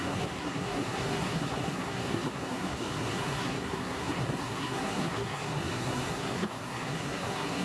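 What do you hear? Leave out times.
Steady rush of air around a Schweizer 2-33 training glider's cockpit in engineless flight, heard as loud wind noise on the microphone.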